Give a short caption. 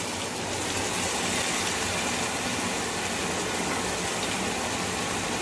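Onion, tomato and green chilli masala frying in oil in a pan, a steady sizzle.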